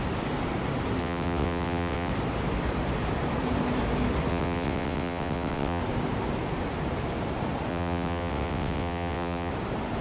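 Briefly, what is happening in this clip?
Steady hum of city road traffic, an even wash of noise with no distinct events.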